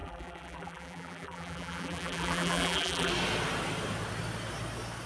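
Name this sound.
vehicle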